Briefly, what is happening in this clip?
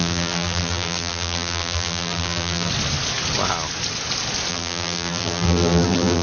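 Heavy rain pouring steadily, with thunder rumbling on and off.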